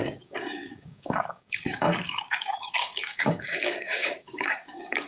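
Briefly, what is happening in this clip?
Close-miked eating: wet chewing of beef fat and meatballs, with a wooden spoon and fork stirring and lifting pieces from a bowl of spicy broth, in irregular clicks, squishes and drips.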